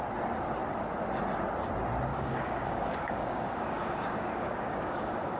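Steady outdoor background noise, an even hiss and hum, with one sharp click a little before the middle and a few faint high chirps in the second half.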